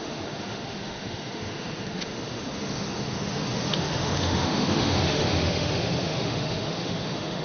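A steady engine-like running noise with a broad rushing hiss, swelling a little about four and a half seconds in, with two brief sharp clicks.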